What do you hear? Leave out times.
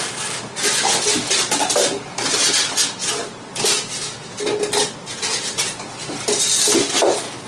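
Foam sheets and a plastic-wrapped item rubbing and scraping against cardboard as they are fitted into a long box.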